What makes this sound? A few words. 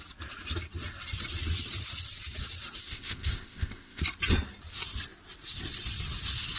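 metal parts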